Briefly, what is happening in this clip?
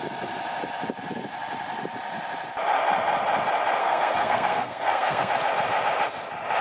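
Electric motor and geared drivetrain of a scale RC model Tatra 130 six-wheel truck whining steadily as it drives on beach sand, with some scraping and rattling. The level jumps up and down abruptly several times.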